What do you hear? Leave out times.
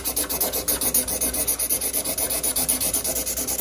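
Green Sharpie felt-tip marker scribbling on paper in quick back-and-forth strokes, colouring in a large area.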